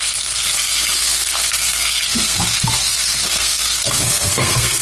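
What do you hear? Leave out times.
Sliced onions sizzling in hot oil with fennel seeds and dried red chillies in a cast-iron pot, a steady frying hiss.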